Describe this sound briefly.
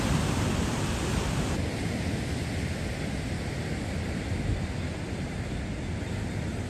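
Rough sea breaking over rocks in strong wind.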